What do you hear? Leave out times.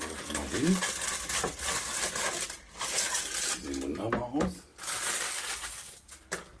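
Kitchen clatter of pans, dishes and metal utensils, a dense run of knocks and scrapes, as hot cooked quail legs and breasts are lifted out and set into a clay dish.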